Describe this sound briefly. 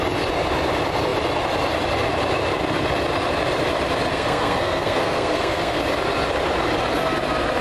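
Electric regional passenger train approaching and running past.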